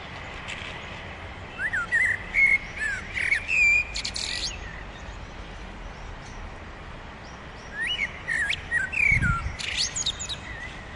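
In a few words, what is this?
bird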